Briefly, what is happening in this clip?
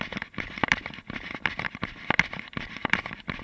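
Dense, irregular crackling and clicking of a runner's footfalls on a gravel path, mixed with the jostling of a body-worn camera.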